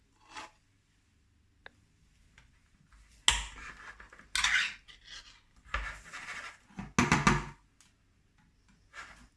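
Hand-held can opener working round the lid of a tin with faint clicks, then a run of sharp metallic clatters and scrapes from about a third of the way in as the tin lids are levered up and a ring-pull lid is peeled back.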